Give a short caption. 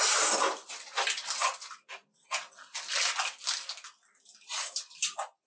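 Close-miked eating of fried chicken burgers: irregular bites and chewing with wet mouth sounds.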